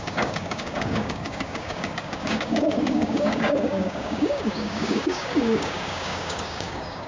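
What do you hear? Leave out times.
Fantail doves cooing in repeated low bouts.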